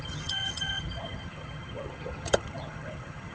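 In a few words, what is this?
click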